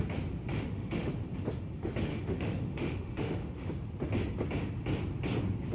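Indian Railways freight wagons rolling past, their wheels clacking over rail joints in a steady rhythm of about two to three clacks a second over a continuous low rumble.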